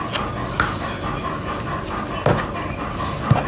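A dog panting heavily, with a few sharp clicks; the loudest click comes about two and a half seconds in.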